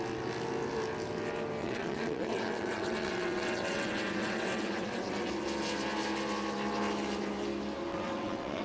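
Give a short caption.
Supercharged 6-litre race boat engines running hard at racing speed, several engine notes heard at once and drifting slowly in pitch as the boats run the course.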